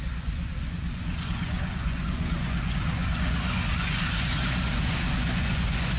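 Approaching diesel-electric locomotive, a steady low engine drone that grows slowly louder as the train picks up speed.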